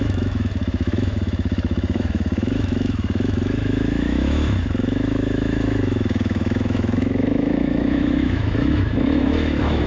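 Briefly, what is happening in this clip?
KTM 450 EXC's single-cylinder four-stroke engine running close by, its speed rising and falling with the throttle as the bike is ridden, with a few short knocks.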